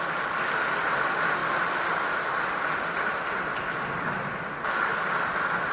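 Crowd applause, a steady even sound of many hands clapping, fairly faint.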